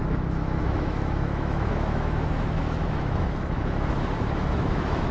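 Triumph Speed 400's single-cylinder engine running at a steady cruise while the motorcycle is ridden, with heavy wind rush over the microphone. The engine note holds even, with no revving or gear changes.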